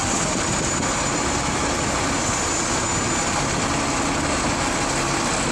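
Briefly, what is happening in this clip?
Double-decker bus engine idling close by at the kerb, over the steady noise of city street traffic.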